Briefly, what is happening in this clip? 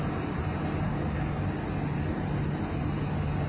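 Bedding production machinery running steadily: a dense, even hum of motors and air-handling fans with a thin high whine. A few short sharp clicks or knocks are scattered through it.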